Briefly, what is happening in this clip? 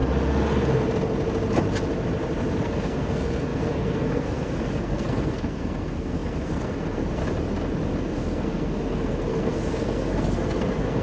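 Inside the cab of a Nissan Navara crew-cab pickup driving on snow-covered roads: steady engine rumble and tyre noise.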